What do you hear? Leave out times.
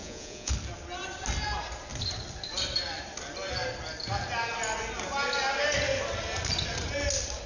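A basketball dribbling on a hardwood gym floor amid sneaker footsteps and spectators' voices echoing in a gymnasium.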